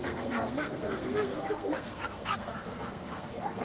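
A dog whining and yipping in a quick string of short, high cries, several a second, as it works at heel.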